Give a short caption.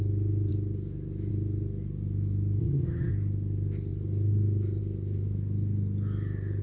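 Petrol lawn mowers running in the distance, a steady low drone.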